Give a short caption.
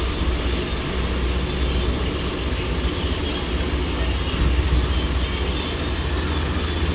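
Road traffic rumbling steadily.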